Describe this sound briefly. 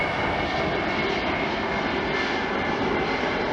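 Airbus A300's two turbofan engines at takeoff thrust as it rolls down the runway and climbs away: a loud, steady jet noise with whining tones that slowly fall in pitch.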